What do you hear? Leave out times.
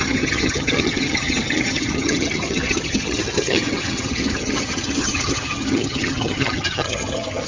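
Water running steadily from a hose and splashing on a wet concrete floor.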